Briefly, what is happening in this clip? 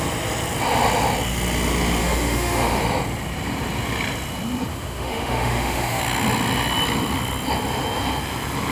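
Funcopter electric RC helicopter in flight: the steady high whine of its motor and drive, with the rotor sound rising and fading as it manoeuvres, over a low rumble that swells and eases.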